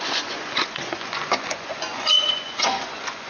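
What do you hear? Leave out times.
Metal lever door handle being pressed and tried on a locked door.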